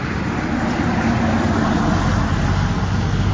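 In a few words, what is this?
vehicle engine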